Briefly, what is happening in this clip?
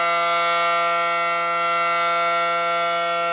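Federal Signal SD-10A outdoor warning siren sounding loudly during a test, holding a steady, unchanging pitch.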